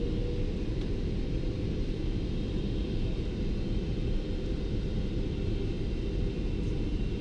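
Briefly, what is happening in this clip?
Steady, loud cabin rumble inside a Boeing 777 descending on final approach, with a faint high whine above it.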